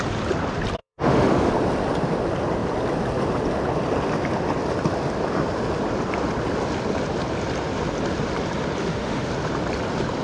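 Shallow river rushing over a riffle, a steady wash of water noise, broken by a brief total dropout about a second in.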